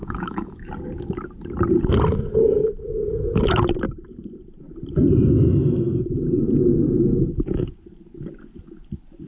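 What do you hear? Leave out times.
Muffled underwater noise picked up by a camera in the water during a spearfishing dive.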